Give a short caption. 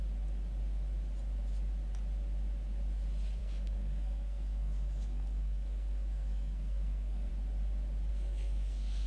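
A steady low rumble with a hum underneath, unchanging throughout.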